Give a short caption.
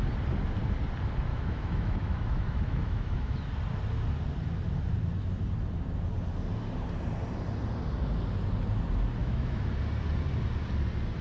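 Car driving along, heard from inside the cabin.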